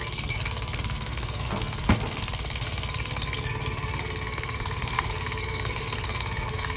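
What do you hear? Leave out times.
An engine running steadily.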